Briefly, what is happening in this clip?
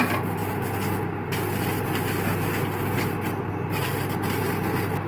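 Aluminium foil crinkling and a flat aluminium lid being handled as a biryani pot is sealed for dum, over a steady humming rush of kitchen background noise.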